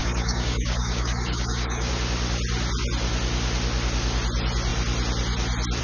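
Steady hiss with a low electrical hum underneath: recording noise with mains hum, no other sound standing out.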